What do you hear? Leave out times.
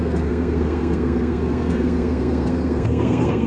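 Diesel engine of an XCMG 180D rotary drilling rig running steadily, with a constant low hum.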